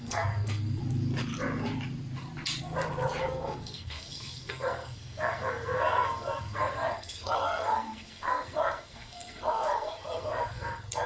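Dogs barking repeatedly in runs of short barks, mostly from about two and a half seconds in, over close clicks and smacks of someone eating with their hands.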